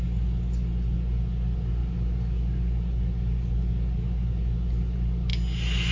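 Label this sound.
vape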